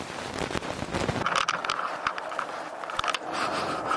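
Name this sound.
electric bike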